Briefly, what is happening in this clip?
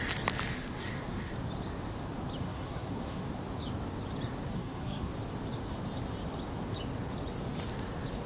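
Outdoor winter ambience: a steady low hiss with faint, scattered high chirps of small birds.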